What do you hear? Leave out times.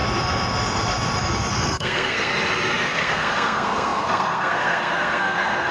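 Handheld gas brazing torch running with a steady hiss while heating a refrigerator's copper tubing joint.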